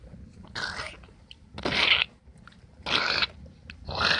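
A kitten pawing and biting at the camera, her fur and mouth rubbing right on the microphone. This gives four short, scratchy, crunching bursts.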